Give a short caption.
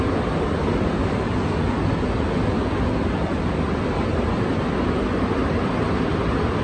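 Montreal Metro rubber-tyred train running at speed through a tunnel, heard from inside the car as a loud, steady running noise.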